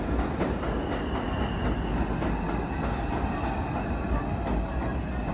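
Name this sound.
subway train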